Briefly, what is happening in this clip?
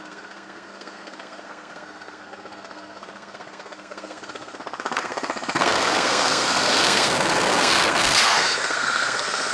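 Steady drone of a small propeller aircraft's engine heard inside the cabin.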